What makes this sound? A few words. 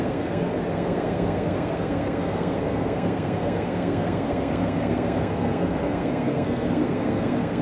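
train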